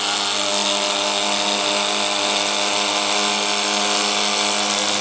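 Handheld electric fabric cutter running at a steady pitch as it cuts through carbon-fibre cloth. It starts suddenly at the very beginning.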